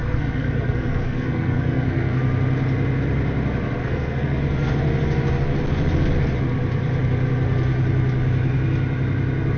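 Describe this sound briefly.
Mercedes-Benz Citaro city bus engine idling steadily while the bus stands, its low hum swelling slightly now and then.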